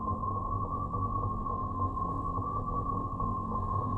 Soundscapes > Other
Random Generic Sci-Fi Ambience
Randomly decided to mess with Audacity, resulting in this. Do with it what you will.